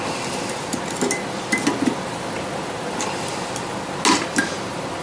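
Hand wrench working on the half shaft flange nuts of a Jaguar independent rear suspension: a few light metallic clicks, then one sharp metal clink about four seconds in, followed by a smaller one.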